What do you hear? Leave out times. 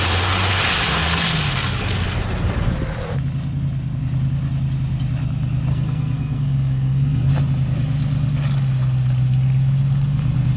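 Toyota 4Runner engine revving.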